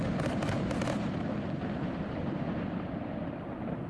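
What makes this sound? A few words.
fireworks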